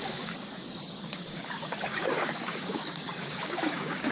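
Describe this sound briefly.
Kayak paddle strokes: the blade dipping and pulling through the water, with irregular splashes and drips off the paddle.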